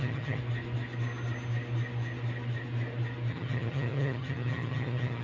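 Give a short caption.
A steady low hum, unchanging throughout, with a slight flutter.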